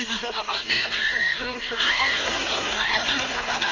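Novelty laugh box playing recorded laughter: a continuous run of short, high-pitched cackling laughs.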